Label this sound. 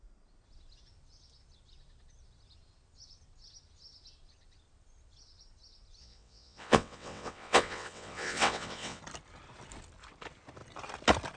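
stones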